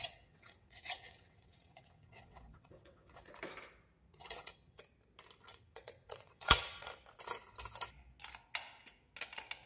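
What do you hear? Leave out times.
Parts of a sewing machine's two-way cotton stand, plastic spool discs and metal arm and rods, handled and fitted by hand.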